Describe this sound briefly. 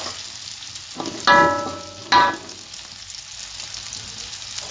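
Sliced shallots and garlic sizzling in hot oil in a wok as they are stirred with a wooden spatula. Three sharp ringing knocks.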